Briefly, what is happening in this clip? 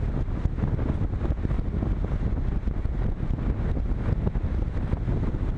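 Steady rushing wind noise from airflow buffeting a GoPro Hero 3 camera mounted on a Multiplex Cularis RC glider in flight, heaviest in the low end.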